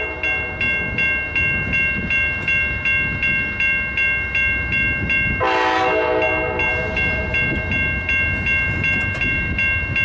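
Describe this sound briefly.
Horn of an Amtrak GE P42DC diesel locomotive sounding a series of long blasts with short gaps.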